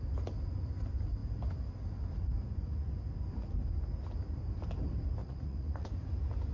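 Footsteps of sandals on brick paving, a sharp step about every half second, over a steady high-pitched tone and low rumble.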